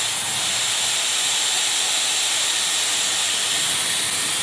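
Dyson Airwrap styler running, its curling barrel blowing air that draws a section of hair around it: a steady, loud rush of air with a faint high motor whine.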